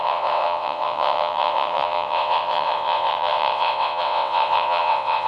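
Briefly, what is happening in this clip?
Model Santa Fe 4-6-4 steam locomotive and its freight cars running past on layout track: a steady whirring clatter of motor, gearing and small wheels rolling on the rails.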